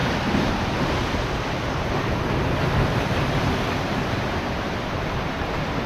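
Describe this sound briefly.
Sea surf breaking and washing over rocks, a steady loud rush of water, with wind buffeting the microphone.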